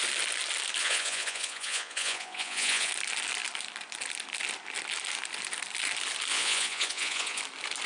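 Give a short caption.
Thin plastic bread bag crinkling loudly and unevenly as it is handled and opened.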